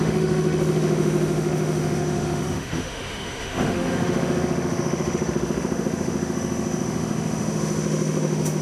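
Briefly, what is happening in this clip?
Straight-piped Caterpillar diesel in a Kenworth W900L, heard from inside the cab, pulling hard through the gears.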